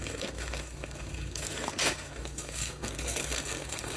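Clear plastic zip-top bag crinkling as it is handled and worked at its zipper seal, with irregular crackles and one sharper snap about two seconds in.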